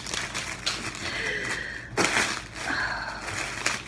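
Packaging being handled in a subscription box: rustling and crinkling, with light knocks and one sharper knock about halfway through.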